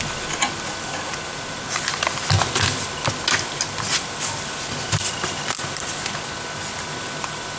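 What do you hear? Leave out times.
Scattered light clicks and knocks of a tablet being handled and pressed on a workbench as it is switched on and tested.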